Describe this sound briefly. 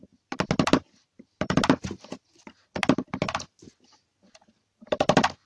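Wood chisel being struck again and again, chopping a notch out of the corner of a timber frame member. The strikes come in irregular runs of several, with short pauses between.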